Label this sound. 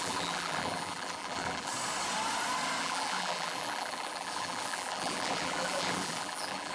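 garbage truck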